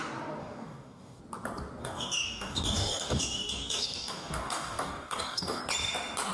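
Table tennis rally: the ball clicking off the rackets and the table in quick succession. The rally starts about a second in.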